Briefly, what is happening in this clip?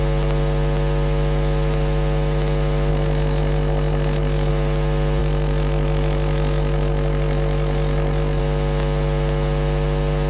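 Steady electrical mains hum: a low buzz of several fixed tones over faint hiss.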